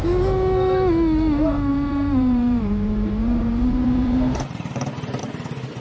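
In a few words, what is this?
motorcycle engine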